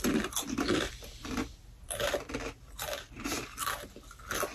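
Two people biting into and chewing sweet chili flavored corn chips: faint, irregular crunching with each bite and chew.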